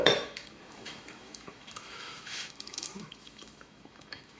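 Close-miked eating: wet chewing and small mouth clicks as forkfuls of cube steak in gravy and mashed potatoes are eaten, with a short, loud sound right at the start and a brief hiss a little past two seconds in.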